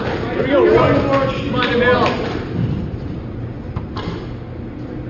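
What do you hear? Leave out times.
Squash rally: a run of sharp, irregular knocks as the ball is struck by the racquets and hits the court walls.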